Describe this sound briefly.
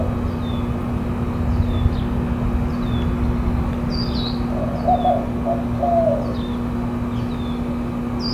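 White-winged doves cooing in courtship.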